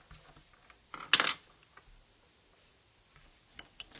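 Colored pencils being handled and set down on a desk: a few light wooden clicks and clacks, the loudest a short clatter about one and a half seconds in, with several quieter ticks near the end.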